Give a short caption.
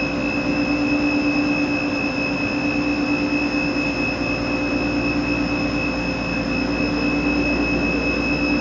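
Rüsch RDU320/600 sawing and drilling line running.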